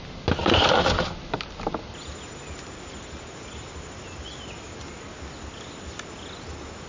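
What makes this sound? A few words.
knocks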